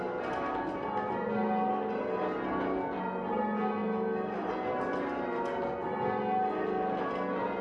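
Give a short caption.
Church bells rung full-circle in the English change-ringing style, a steady, unbroken stream of bell strokes following one another in even rhythm.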